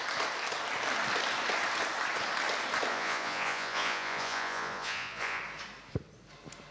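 Audience applauding, dying away about five and a half seconds in, with a single sharp knock just after.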